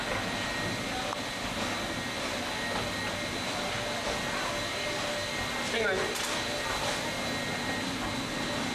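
Steady rushing background noise with a faint high whine in it, with a brief faint voice about five and a half seconds in.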